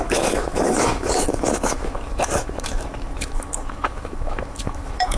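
Close-miked chewing of soft wontons in chilli broth: wet mouth sounds with many small smacking clicks.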